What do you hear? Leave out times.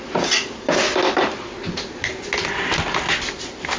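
Kitchen dishes and utensils being handled on a counter: scattered knocks, clinks and scrapes.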